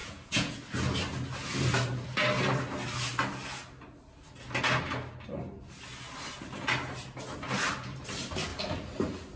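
Rubber glazing gasket being pressed into the channel of a glass door's frame, with a string of short, irregular knocks and scrapes of the frame and glass panel.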